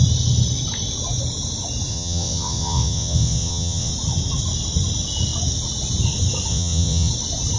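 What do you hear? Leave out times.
Gravity-feed paint spray gun hissing steadily as it sprays the bumper.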